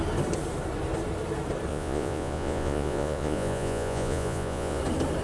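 Komatsu D85A-18 bulldozer's diesel engine running steadily, a low rumble with a faint hum.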